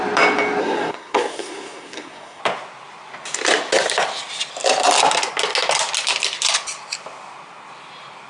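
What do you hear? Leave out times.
Food-prep handling sounds: a metal spoon tapping and scraping in a glass dessert cup of yogurt.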